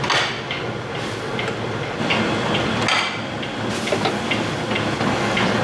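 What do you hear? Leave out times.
Confectionery workshop clatter: scattered clanks and knocks of metal trays and utensils over a steady background noise.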